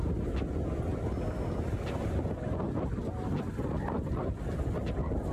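Wind buffeting the microphone of a camera held in a moving car, a loud, steady low rumble.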